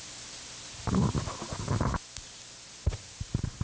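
Handheld microphone handling noise: a low rustling rumble for about a second, then a sharp thump about three seconds in as the microphone is set down on a table, followed by a few light knocks.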